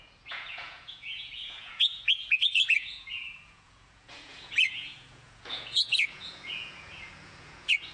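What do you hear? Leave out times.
Caged red-whiskered bulbul singing.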